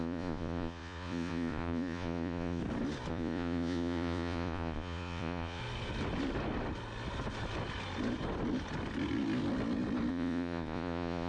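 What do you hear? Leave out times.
Husqvarna dirt bike engine running under the rider, its pitch rising and falling over and over with the throttle as it is ridden along a rough trail.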